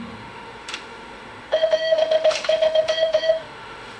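Semi-automatic telegraph key (a Vibroplex-style bug) keying Morse code: a mid-pitched beeping sidetone chopped into a quick run of short tones, with the key's contacts clicking, for about two seconds from just before the middle. A single click comes about a second in.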